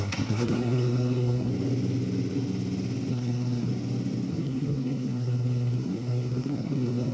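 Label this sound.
motorcycle engine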